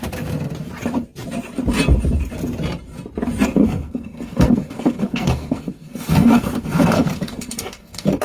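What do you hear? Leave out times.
Handling noise as a diesel heater is trial-fitted: corrugated ducting hoses rustling and scraping, and the heater unit being shifted on its floor plate, with irregular knocks and scrapes.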